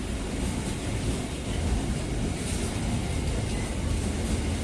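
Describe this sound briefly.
Freight train of empty flat container wagons running through the station close by.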